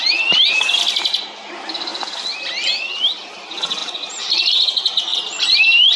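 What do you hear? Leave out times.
Small forest songbirds, European greenfinches among them, calling and singing: short repeated chirps and falling trills.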